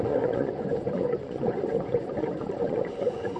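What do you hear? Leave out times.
A scuba diver's breathing underwater.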